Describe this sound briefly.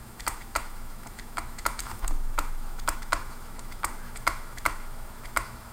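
A pen stylus tapping and scratching on a drawing tablet as handwritten letters are put down stroke by stroke.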